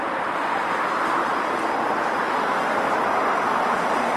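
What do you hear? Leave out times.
Toronto Flexity Outlook streetcar rolling on its track with a steady rumble.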